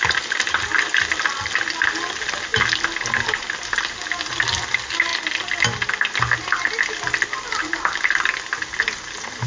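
Battered vegetable fritters of shredded potato, onion and carrot crackling and sizzling as they deep-fry in oil, with wooden chopsticks turning them in the pot and giving a few soft knocks.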